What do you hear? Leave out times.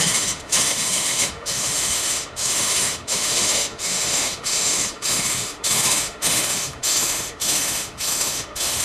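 Electric wood lathe spinning a layered wood blank while a hand-held gouge cuts it.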